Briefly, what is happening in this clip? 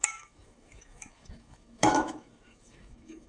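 Mostly near silence.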